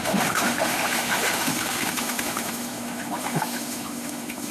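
Water splashing and streaming off a large wet dog as it climbs out of a swimming pool up the steps, with one sharper splash about half a second in and a patter of drips after.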